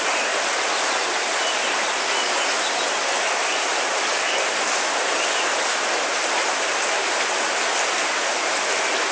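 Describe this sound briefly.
Heavy rain falling steadily on trees and foliage, an even hiss.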